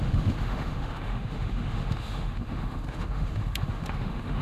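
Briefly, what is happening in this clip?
Mountain bike rolling over a gravel trail: tyres crunching and the bike rattling over bumps with many small knocks, under a steady low rumble.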